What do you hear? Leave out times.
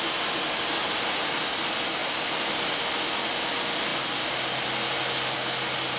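N scale rack-railway train running, its small motor and gearing giving a steady whine over a constant hiss.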